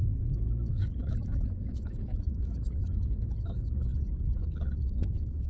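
Steady low rumble of a car driving, heard from inside the cabin: road and engine noise.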